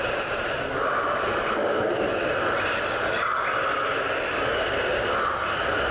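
Whine of small electric RC touring-car motors and gearing, swelling and dipping with throttle as the cars lap.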